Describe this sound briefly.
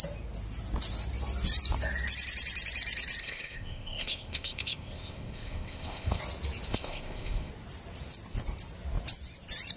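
Caged sogon songbird singing.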